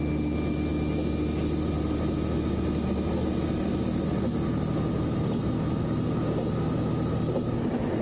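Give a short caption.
KiHa 120 railcar's Komatsu diesel engine pulling under acceleration, its pitch creeping up.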